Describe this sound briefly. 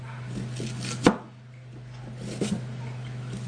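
Kitchen knife chopping purple sweet potato on a wooden cutting board.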